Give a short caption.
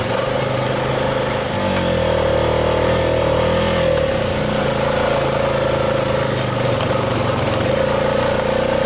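Honda Rubicon 520 ATV's single-cylinder engine running as the quad is ridden along a dirt track, its pitch rising and falling with the throttle.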